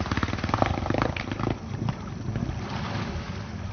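Honda ATC 250SX three-wheeler's single-cylinder engine running half-submerged in deep water, a fast, uneven pulsing rumble, with the wheels churning and splashing water. The pulsing is busiest in the first two seconds.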